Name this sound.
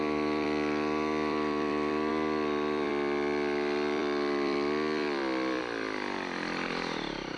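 snowbike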